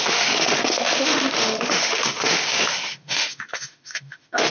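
Crinkling and crackling of a plastic blind-bag packet being squeezed and torn open by hand. Dense crinkling for about three seconds, a few scattered crackles, then dense crinkling again near the end.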